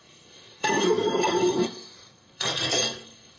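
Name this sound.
dishes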